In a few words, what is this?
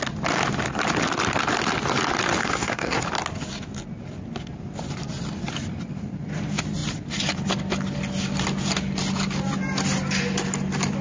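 plastic packaging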